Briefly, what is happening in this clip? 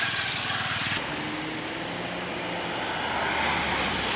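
Steady outdoor noise in several abrupt cuts.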